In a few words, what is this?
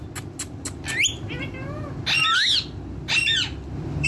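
parakeet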